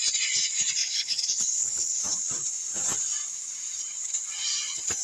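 Steady airy hiss of air through a hose nozzle worked over the soot-covered plastic slats of a fire-damaged car's vent, with frequent small knocks and scrapes as the nozzle taps and rubs against the plastic.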